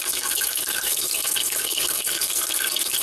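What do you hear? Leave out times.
Steady trickling and splashing of aquarium water, a continuous fine crackling hiss with no pauses.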